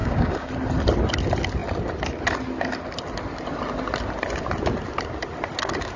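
Small dog eating out of a plastic bowl: irregular crunching and clicking, over a low rumble.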